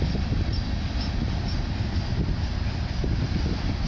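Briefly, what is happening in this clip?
Freight cars of a slow-moving BNSF manifest train rolling past on the mainline: a steady, loud low rumble of steel wheels on rail.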